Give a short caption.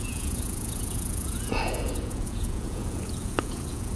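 Insects chirping in short repeated calls over a low wind rumble on the microphone.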